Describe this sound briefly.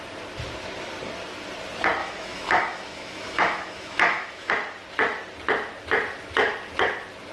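Kitchen knife slicing sweet peppers into thin strips on a wooden chopping board, each cut ending in a sharp knock of the blade on the board.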